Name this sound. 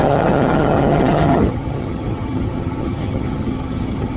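vehicle interior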